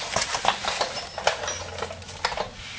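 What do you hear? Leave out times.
Irregular rustling and scuffing handling noises, with scattered light clicks and knocks, from gloved hands moving a metal suspension bracket and tools around.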